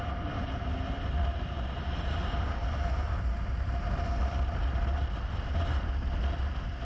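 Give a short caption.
Motorcycle riding along a road, its engine running under a heavy low wind rumble on the camera microphone.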